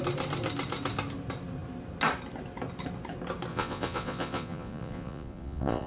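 Wire whisk clattering quickly against the sides of a glass mixing bowl while stirring flour into pancake batter, in two spells of rapid clicks. A single sharp knock about one and a half seconds in, and a smaller one near the end.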